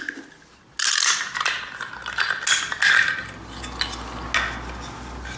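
Hard 3D-printed plastic parts clicking and knocking against each other and the wooden bench as they are picked up and handled. A quick run of sharp knocks starts about a second in, then thins to a few lighter clicks.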